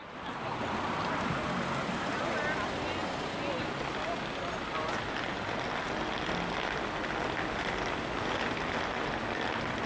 Great Northern Mall, Belfast, UK - Great Victoria Street
Recording of suitcase traveller, groups chatting, vehicles passing, taxi stalling/driving away, footsteps, pedestrian cross lights, a phone ringing in a vehicle, child talk, emergency vehicle distant siren.